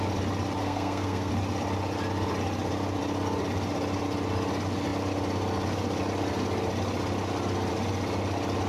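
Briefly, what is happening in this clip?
Small stationary engine running steadily, driving a compost and grass chopping machine, with a constant low drone.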